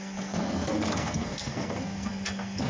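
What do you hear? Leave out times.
Refuse truck's rear bin lifter at work.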